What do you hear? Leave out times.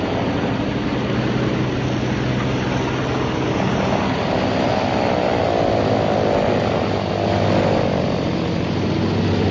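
The four radial engines of a B-17 Flying Fortress running as the bomber taxis in, their pitch rising and falling several times with the throttle over a steady low drone.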